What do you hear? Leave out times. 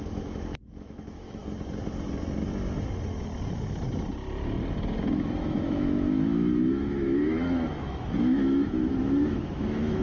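Dirt bike engine running under way.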